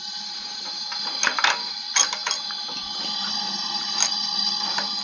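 Metal hand tools clinking and knocking against engine parts, a cluster of sharp clicks about one and a half to two and a half seconds in and another single click later, over a steady high-pitched whine.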